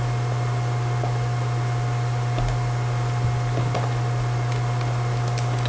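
A steady low electrical hum with a faint, steady higher whine above it. A few soft clicks come about halfway through and again near the end, from a plastic DVD case being handled.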